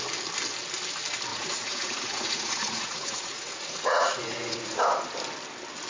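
Hot cooking water pouring in a steady splashing gush from a pot through a metal strainer into a sink. About three and a half and four and a half seconds in, a dog barks twice.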